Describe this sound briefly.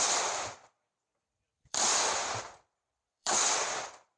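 Pistol shots from several shooters firing at once.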